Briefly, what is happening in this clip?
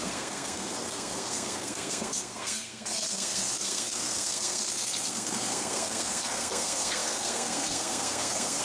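A few small knocks.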